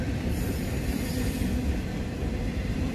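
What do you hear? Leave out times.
Freight train cars rolling past on the track: a steady, loud rumble of wheels on rail.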